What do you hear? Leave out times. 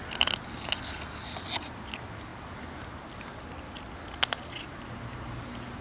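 A kitten eating dry kibble from a plastic tray.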